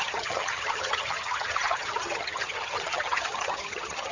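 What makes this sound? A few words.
stream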